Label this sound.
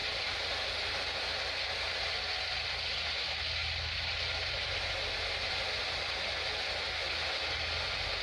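dump truck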